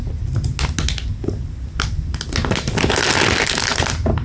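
Clear plastic squishy packaging crinkling as it is handled and squeezed by hand, in short crackly bursts with a few separate clicks, getting louder and denser about two seconds in.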